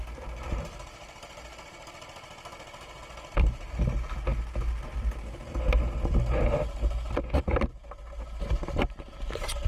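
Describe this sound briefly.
A mini bike's small engine running while it rides over bumpy ground, with many sharp knocks and rattles from the bumps.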